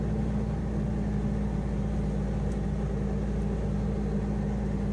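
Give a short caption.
Truck engine running steadily, heard from inside the cab as the truck rolls across the lot.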